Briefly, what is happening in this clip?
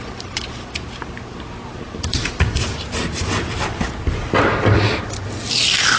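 Masking tape being handled on a cardboard template.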